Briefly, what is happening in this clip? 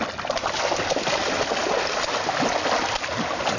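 Dogs wading and splashing in shallow lake water, their legs churning the water almost continuously.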